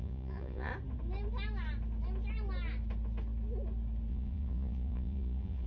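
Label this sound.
bus engine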